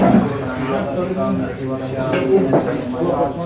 Braník station cafe, Pikovická, Praha, Czechia - Braník station cafe
This cafe is one of the few station cafes in Prague still operating. it is very popular with local workers for lunch. We were just drinking coffee, but the food looked pretty good.